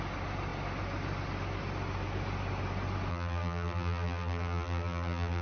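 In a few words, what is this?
bus engine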